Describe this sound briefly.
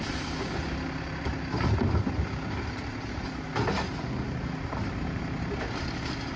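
Mack LR garbage truck's engine idling steadily while its Heil Rapid Rail automated side-loader arm dumps a cart into the hopper, lowers it back to the curb and retracts. Hydraulic whine.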